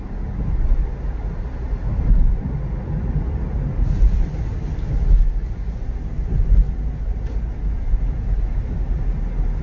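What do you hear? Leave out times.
Car driving in traffic: a steady low rumble of road and engine noise, with uneven louder swells.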